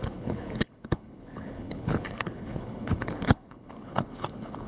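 A knife cutting and working at flat-roof covering: a run of irregular sharp clicks and scrapes, with short pauses about a second in and again past three seconds.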